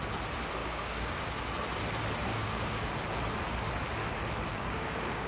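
Steady rushing of river current, an even noise that holds at one level with no clicks or rhythm.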